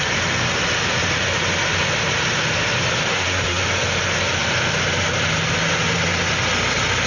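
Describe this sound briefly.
Insects chirping.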